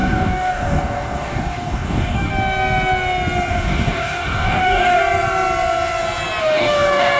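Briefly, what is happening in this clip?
Electric-motor propeller whine from several FPV racing flying wings in the air, overlapping tones that slide slowly down and back up as the planes pass.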